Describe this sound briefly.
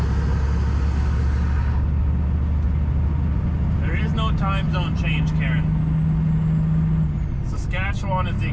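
Semi truck's diesel engine heard from the cab, pulling up through the gears. A high turbo whistle rises with each gear and drops sharply at each of about three shifts, and the engine note changes pitch with them.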